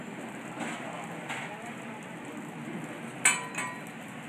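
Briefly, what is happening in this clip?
Sharp metal-on-metal clanks from a hibachi chef's spatula and dome lid striking the steel griddle.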